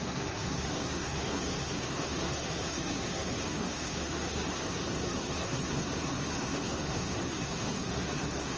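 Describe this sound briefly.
Combine harvester running steadily while its unloading auger discharges threshed paddy into a tractor trolley: a dense, unbroken mechanical din.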